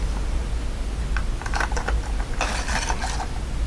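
Small plastic clicks and rustling as a cosmetic gel tube and its packaging are handled and opened: a few scattered clicks, then a denser run of clicking and rustle about two and a half seconds in.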